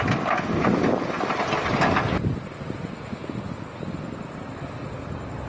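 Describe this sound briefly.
Heavy diesel equipment at work: engine noise with dense rattling and clatter.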